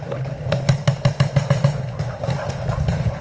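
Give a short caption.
Paintball markers firing, a string of sharp pops.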